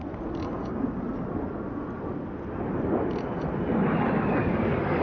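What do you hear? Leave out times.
Jet engine noise from a Blue Impulse Kawasaki T-4 jet trainer flying past.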